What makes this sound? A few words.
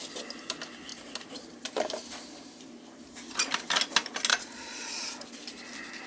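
hand tools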